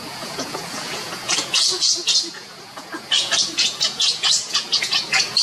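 Baby monkey crying in rapid, short, high-pitched squeals, about four a second, in two runs with a brief pause between them.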